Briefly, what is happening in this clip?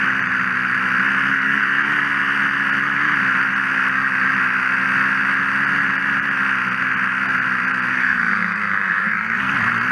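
Small engine of the vehicle being ridden, running at a fairly steady speed and easing off briefly a few times, over a steady hiss.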